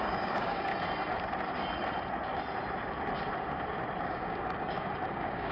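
Automatic car wash running, heard from inside the car: a loud, steady rushing noise that eases off slightly toward the end.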